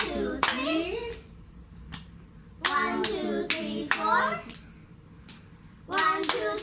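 Two young girls playing a hand-clapping game: sharp palm claps in time with their chanting voices, in three short bursts with quiet pauses between.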